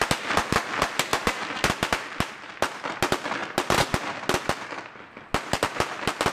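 A brick of small firecrackers going off: a rapid, irregular string of sharp bangs, several a second, with a brief pause about five seconds in before the popping starts again.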